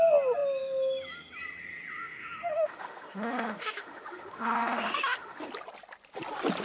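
Whistled bird calls gliding up and down over a steady high tone, then, from about two and a half seconds in, water splashing with repeated harsh, low-pitched calls from birds bathing in the water.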